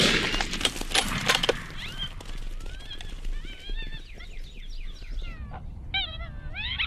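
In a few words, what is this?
rifle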